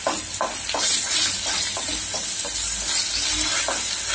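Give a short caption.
Crushed garlic and ginger-garlic paste sizzling in hot oil in a kadai, stirred with a wooden spatula that scrapes and knocks against the pan. The sizzle gradually dies down as the garlic fries.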